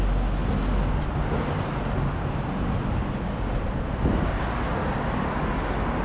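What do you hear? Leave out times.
Street traffic: a steady low engine rumble from road vehicles.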